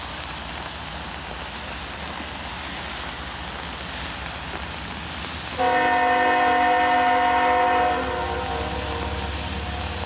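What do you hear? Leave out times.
Heavy rain hissing steadily over a diesel freight locomotive, a CP ES44AC, idling and starting to pull its train.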